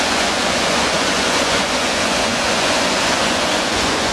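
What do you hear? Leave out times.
White water of a rocky river rushing over rapids and small waterfalls, a steady even noise.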